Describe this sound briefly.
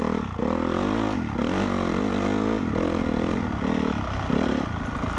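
Honda CRF450R's single-cylinder four-stroke engine running hard while the bike is ridden off-road, the revs rising and falling constantly with the throttle. Frequent knocks and clatter run through it.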